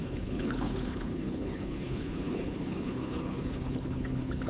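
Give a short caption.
A steady low motor hum, with a few short rising chirps and several brief rustles over it.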